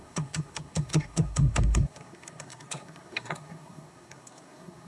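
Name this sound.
drill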